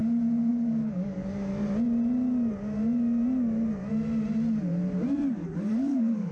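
Brushless motors and props of a 5-inch FPV quadcopter (Brother Hobby Returner R6 2306 2450 kV motors) whining, heard from the onboard camera. The pitch holds fairly steady, then dips and swings up and down about five seconds in as the throttle is worked.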